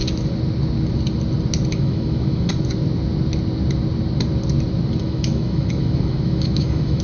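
Scattered small metallic clicks and scrapes as the retaining clip is worked off the back of an American Lock 5200 brass lock cylinder, about a dozen light ticks over a steady low background hum.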